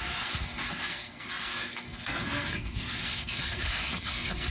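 Cloth rag rubbing back and forth over a stained oak drawer front, wiping off excess stain in a run of faint strokes.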